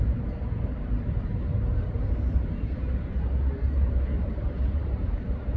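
Steady low rumble of city background noise, with a faint steady hum above it.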